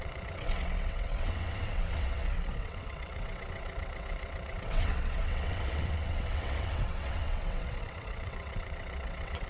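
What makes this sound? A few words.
car engine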